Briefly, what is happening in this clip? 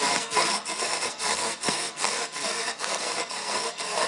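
Wood lathe turning a glued-up wooden cylinder while a hand-held chisel cuts into it: a continuous scraping rasp of the tool on the spinning wood, broken by many short breaks as the cut lightens or the tool lifts.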